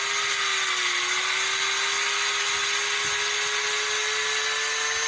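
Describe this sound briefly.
Electric drill motor whining steadily as it spins a fluffy buffing pad.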